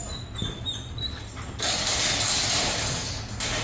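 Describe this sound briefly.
A German Shepherd whining in a wire kennel, over-excited at the kennel gate.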